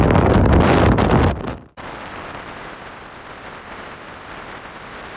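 Strong gusting wind buffeting the microphone, which cuts off suddenly about one and a half seconds in; after that only a faint steady hiss remains.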